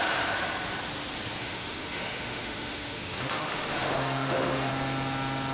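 Robotic arc welder welding a steel trailer chassis frame: a steady hiss, then a little past halfway a sudden change to a steady low buzzing hum.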